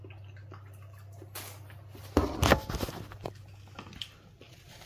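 Eating from takeout packaging: faint chewing and small rustles and clicks, with a short cluster of loud knocks and rustles about two and a half seconds in.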